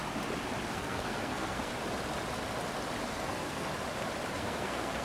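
Shallow creek water rushing over rocks in a riffle, a steady even wash.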